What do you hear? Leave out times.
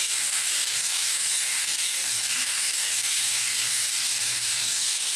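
Small whole fish sizzling as they fry in hot oil in a nonstick pan, a steady hiss throughout, with occasional light clicks.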